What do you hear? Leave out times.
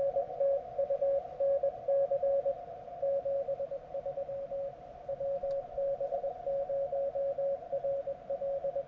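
Morse code (CW) at one steady pitch from a Recent RS-978 transceiver.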